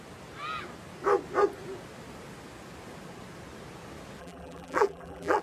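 A dog barking in two pairs, one about a second in and one near the end, with a short whine just before the first pair. Under it runs the steady rush of fast-flowing floodwater.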